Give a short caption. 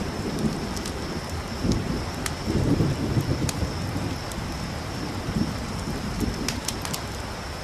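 Steady rain with low thunder rumbling in several rolls, over a continuous high-pitched cricket trill. Sharp crackles of a campfire pop through it.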